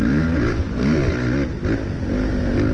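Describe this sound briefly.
Racing quad's engine heard from on board, revving up and dropping back again and again as the rider accelerates, shifts and brakes around a motocross track, with clattering from the machine over the rough dirt.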